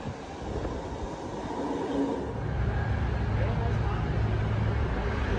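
A BART train pulling into the station platform, then the loud, steady low rumble of riding inside a moving BART car, which sets in about two and a half seconds in.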